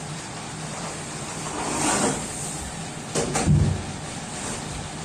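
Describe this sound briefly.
Large cut aluminium composite (ACP) sign panel being handled and lifted off a CNC router bed.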